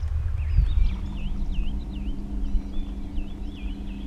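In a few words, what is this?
bird call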